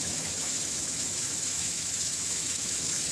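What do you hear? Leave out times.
Thunderstorm: steady heavy rain hissing throughout.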